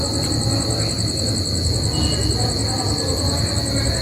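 Crickets trilling: a steady high-pitched trill with a fast, even pulsing above it, faint, over a low rumble.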